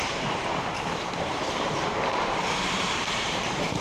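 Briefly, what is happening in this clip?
Ice hockey play: skates scraping and carving on the ice, with a few sharp clacks of sticks and puck.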